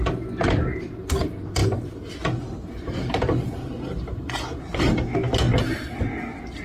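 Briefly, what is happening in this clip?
Cooking utensils, a slotted spoon among them, clicking and scraping against a nonstick skillet as noodles are tossed and stirred: irregular clacks and knocks throughout.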